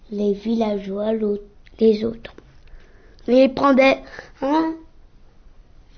Félix prend son petit-déjeuner et se raconte...
5 July, 19:05